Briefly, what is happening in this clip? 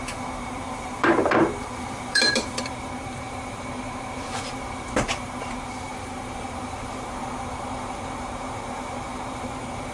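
A metal spoon clinking against a ceramic cup while stirring beaten eggs. First comes a run of light clicks.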